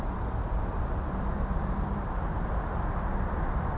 Saltwell Allotments, Gateshead, UK - Geese, Train
Recording on path between Saltwell Cemetery and Saltwell Allotments. Facing West and Team Valley Trading Estate. A1 in distance and East Coast Mainline near-by. Two formations of Geese, possibly Canadian Geese fly over. Recording includes sound of train travelling South on East Coast Mainline. Also sound of dog whining. Recorded on Sony PCM-M10.